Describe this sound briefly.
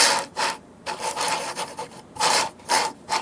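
Ploopy Classic 3D-printed trackball's ball spun hard by hand, a rolling, rubbing noise of the ball on its bearings, at the loudest it can be made to go rather than in normal use.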